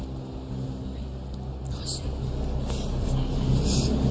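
Low suspense drone from the studio sound system, sustained low tones swelling steadily louder: the tension bed that builds before the winner's name is announced.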